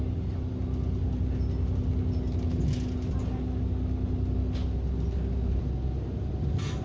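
Bus engine and road noise heard from inside the moving bus: a steady low rumble with a steady hum that drops out about five and a half seconds in, and a few short hissing sounds.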